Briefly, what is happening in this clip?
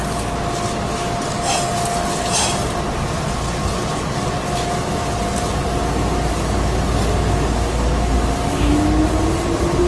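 Meitetsu 6000-series electric train standing at a platform with its doors closing.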